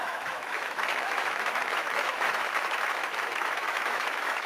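Studio audience applauding after a punchline, a dense, steady patter of many hands clapping.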